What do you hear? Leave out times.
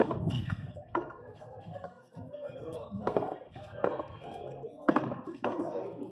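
A pelota ball being played in a frontón rally: irregular sharp smacks as the ball is struck by hand and hits the wall and the floor, with players' voices underneath.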